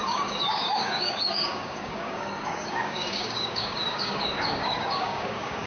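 Wild birds calling in forest canopy. There are two runs of quick, high chirping notes, each note dropping in pitch, the second run starting about three seconds in, over steady outdoor background noise. The sound cuts off abruptly just before the end.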